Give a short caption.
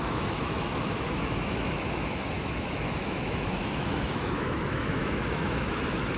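Loud, steady rush of a flood-swollen river pouring over a waterfall ledge into white-water rapids, raging after heavy rain.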